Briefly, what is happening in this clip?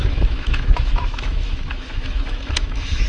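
Scott Spark 900 mountain bike ridden fast along a dirt trail: heavy wind rumble on the camera's microphone, tyres hissing over the dirt, and sharp clicks and rattles from the bike over bumps.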